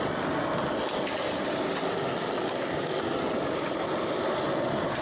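Skateboard wheels rolling on smooth concrete, a steady, even noise.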